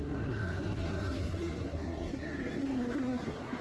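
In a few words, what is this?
passenger train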